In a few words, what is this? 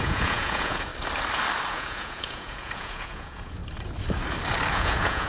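wind noise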